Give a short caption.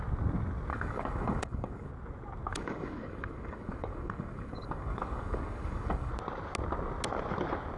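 Aerial fireworks bursting.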